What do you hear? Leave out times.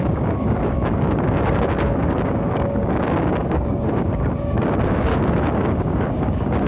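Wind buffeting the microphone from the open doorway of an Indian Railways suburban EMU train running at speed, over the rumble and rattle of its wheels on the track. A faint steady whine from its single-phase traction motors runs underneath.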